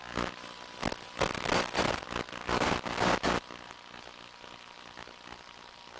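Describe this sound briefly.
Onboard audio of an electric FPV model airplane in flight.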